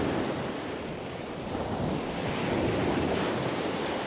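Ocean surf: a steady rush of waves that swells near the start and again about three seconds later.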